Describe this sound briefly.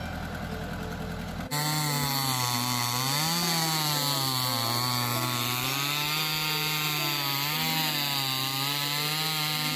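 Small top-handle petrol chainsaw running at high revs as it cuts through a round wooden post.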